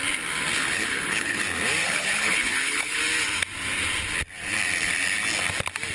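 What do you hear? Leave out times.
KTM 250SX two-stroke motocross engine heard from an onboard camera, revving up and down hard through the race, with several brief dips in level.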